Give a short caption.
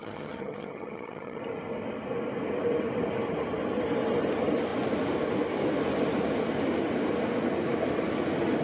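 Siemens Nexas electric suburban train running past along the platform: a steady rumble of wheels on rail and running gear.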